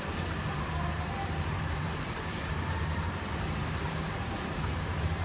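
Book-binding line machinery running: a steady, continuous low hum with an even mechanical whirr over it.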